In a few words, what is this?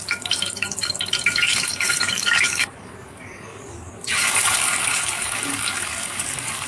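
frying oil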